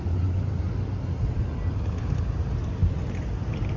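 Street traffic: a steady low rumble of road vehicles, with a single sharp click about three seconds in.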